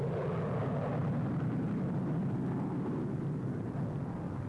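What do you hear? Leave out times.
Vickers Valiant jet bomber making a low flypast.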